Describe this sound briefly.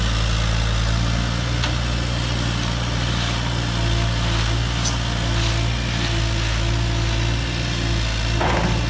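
Radio-controlled excavator loading gravel into a toy dump truck: a steady low engine-like hum runs throughout.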